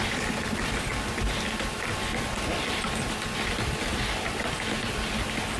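Pet brush working through a cat's fur: faint, irregular scratchy ticks, several a second.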